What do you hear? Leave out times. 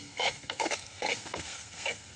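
Steel spoon stirring sliced onions in a clay cooking pot, scraping and knocking against the pot's inside in quick irregular strokes.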